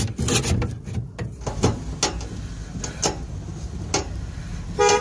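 Sharp, irregular clicks and ticks of a hand screwdriver driving screws into a metal floor vent grille. Near the end a car horn honks twice.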